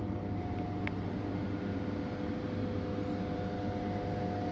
Sizewell Nuclear Power Station, Suffolk, UK - Sizewell Drones
Drones from Nuclear Power Station.
Telinga Parabolic stereo microphone. Dat recorder.